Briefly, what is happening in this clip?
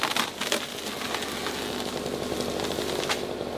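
Pole saw cutting a notch into an overhead limb.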